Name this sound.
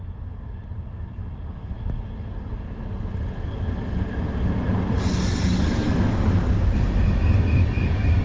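diesel railcar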